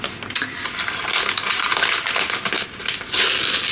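Brown kraft-paper parcel wrapping crinkling and crackling in irregular bursts as the package is handled and turned over. It grows denser and louder near the end as fingers pick at the packing tape.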